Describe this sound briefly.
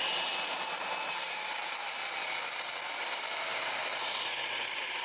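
Embraer EMB-135BJ business jet's auxiliary power unit running: a steady high-pitched whine over a hiss.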